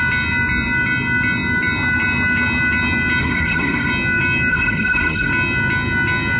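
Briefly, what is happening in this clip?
Railroad grade-crossing warning bells ringing in a fast, steady rhythm.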